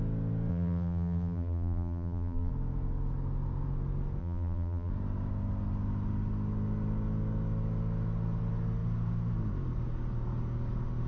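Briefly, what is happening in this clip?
Audi S6 Avant's 4.2-litre V8 at full throttle, heard inside the cabin, its note climbing steadily.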